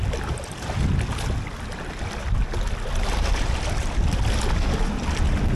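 Gusty wind buffeting the microphone: a low, uneven rumble that dips early on and then builds again.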